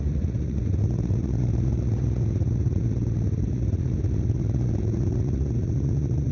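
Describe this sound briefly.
Off-road vehicle engines running close to the microphone as they ride along a dirt trail, the engine note rising and falling with the throttle; the nearest is an ATV.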